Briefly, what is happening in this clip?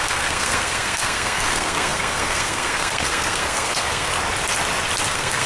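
Heavy rain falling steadily: a dense, even hiss scattered with frequent sharp ticks of single drops striking close by.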